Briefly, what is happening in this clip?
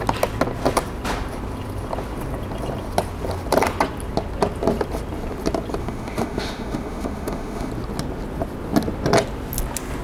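Scattered light metallic clicks and clinks of a hand socket tool working the screws of a plastic engine splash shield, coming in small clusters.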